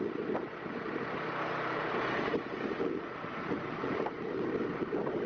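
Wind buffeting the microphone over the steady running of the vehicle it is mounted on as it drives along a street.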